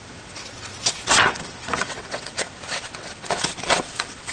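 Pages of a hardcover picture book being handled and turned: a run of short paper rustles and swishes, the loudest about one and a half seconds in.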